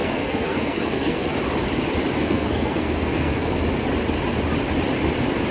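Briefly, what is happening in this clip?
Ocean surf washing steadily onto a sandy beach.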